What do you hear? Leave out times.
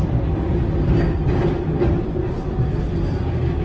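Solaris Tramino S105P tram running on its rails.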